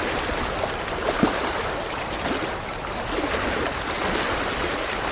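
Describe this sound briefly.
Forest stream running over rocks: a faint, steady rush of flowing water with gentle swells.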